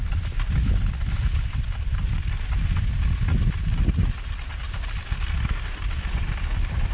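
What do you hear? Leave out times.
Wind buffeting the microphone while moving on skis, a loud uneven low rumble that swells and dips.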